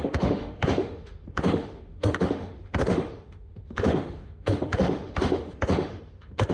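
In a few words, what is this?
gunshot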